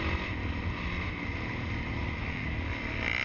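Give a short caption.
Honda CRF250X dirt bike's single-cylinder four-stroke engine running on the trail, its pitch rising and falling with the throttle, with a few sharp knocks along the way.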